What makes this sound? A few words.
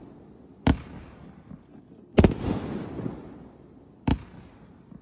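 fireworks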